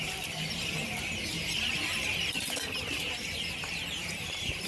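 Som tum being worked in a mortar with a wooden pestle and metal spoon: low knocks and scraping over a steady background hiss, with one sharp clink a little under three seconds in.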